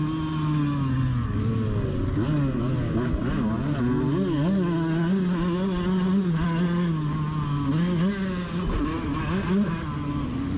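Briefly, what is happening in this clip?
Dirt bike engine ridden hard, heard from on the bike: revving up and dropping back over and over as the throttle opens and closes, the pitch climbing and falling in repeated swells.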